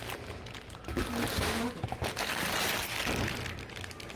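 Plastic candy bags crinkling and rustling as they are handled and lifted out of a cardboard box, with a few soft thunks.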